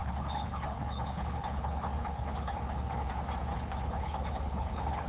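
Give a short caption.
Shantui crawler bulldozer's diesel engine running under load, with the steady clatter of its steel tracks as it pushes sand.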